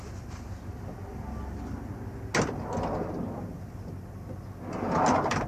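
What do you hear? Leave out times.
A van's side door being opened from inside.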